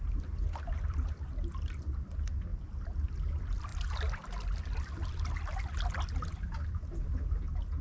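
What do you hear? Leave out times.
Estuary water splashing and trickling around hands held in the shallows at the foot of boulders, in irregular spells.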